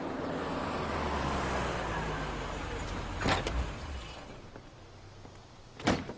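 Vintage sedan rolling slowly over cobblestones and coming to a stop about three and a half seconds in. Near the end come two sharp thuds of a car door being shut.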